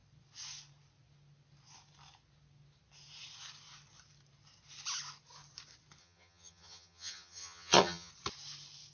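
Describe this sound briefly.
Textured work gloves rustling and scraping against a small 1930s Junghans wristwatch as its case is worked open.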